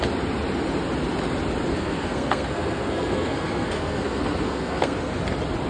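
Steady rushing of a fast river over rocks, an even wash of water noise with a few faint ticks.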